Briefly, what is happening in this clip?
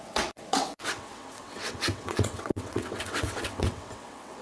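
A run of kitchen sounds from making mascarpone cream.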